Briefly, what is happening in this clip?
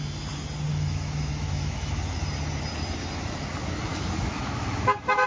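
Chevrolet Corvette C8's 6.2-litre V8 running at low speed as the car rolls past.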